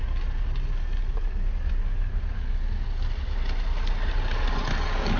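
Wind buffeting the microphone: a steady low rumble, turning rougher and hissier near the end.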